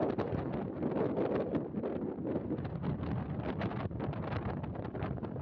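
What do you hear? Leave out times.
Wind rushing and buffeting the microphone of a camera carried on a moving vehicle, crackling throughout, with road and vehicle noise underneath.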